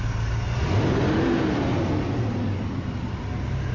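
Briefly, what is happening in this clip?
A 350 cubic-inch V8 in a 1958 Chevrolet Apache pickup idles steadily and is revved with about eight quick throttle blips, each rising and falling back to idle.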